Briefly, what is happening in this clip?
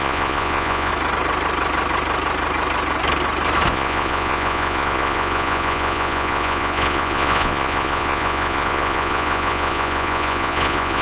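Steady engine-like running of a miniature model tractor.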